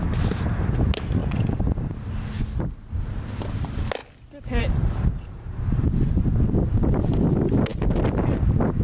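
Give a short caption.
Wind buffeting the microphone in a steady low rumble, broken by a few sharp smacks of a softball into a leather catcher's mitt.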